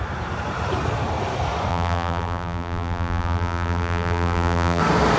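Steady wash of road traffic passing on a main road, with wind on the microphone, growing a little louder near the end.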